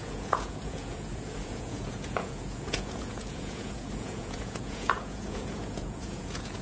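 Hands squeezing and crumbling blocks of dyed gym chalk into loose powder: soft, steady crumbling with a few sharper crunches scattered through.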